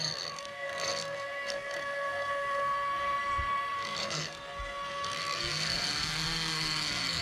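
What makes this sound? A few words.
electric fishing reel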